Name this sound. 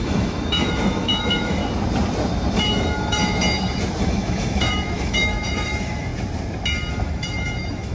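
steam locomotive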